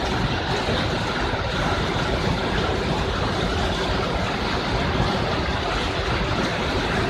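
Heavy rain pouring down, a steady dense hiss of water on the wet pavement.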